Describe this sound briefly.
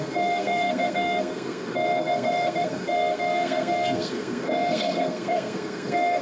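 Morse code sent as a keyed steady beep tone, short and long elements in groups with gaps between them: a CW call of CQ on the 500 kHz amateur band.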